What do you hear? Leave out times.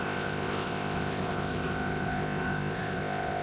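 County Line hydraulic log splitter's small gas engine running steadily.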